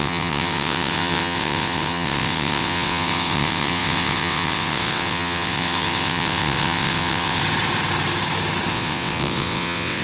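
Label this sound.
truck engine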